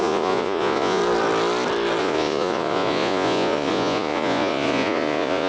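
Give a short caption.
Car engines running at high revs, their pitch swinging up and down over and over as the throttle is worked, from cars drifting and making smoke.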